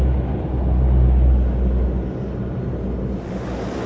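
C-130 gunship's four turboprop engines running with a deep, steady drone. The drone drops away about two seconds in, leaving a softer rushing noise.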